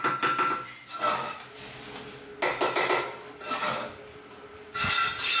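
Steel mason's trowel scraping mortar and tapping clay bricks into place on the top course of a brick wall, in several bursts of clinks and scrapes with a short metallic ring, the loudest near the end.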